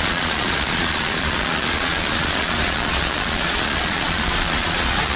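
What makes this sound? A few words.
rushing water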